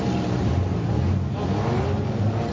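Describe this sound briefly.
Several demolition-derby minivan engines running together, revving up and down.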